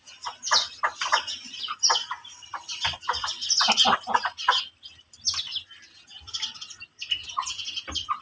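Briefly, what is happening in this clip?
Birds chirping busily in short, rapid calls, with occasional clucks from chickens among them.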